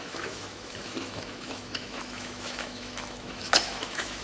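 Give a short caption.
A man chewing a big mouthful of a flatbread wrap stuffed with beef, pickled greens and potato shreds: irregular wet smacks and mouth clicks, with a few louder swishes.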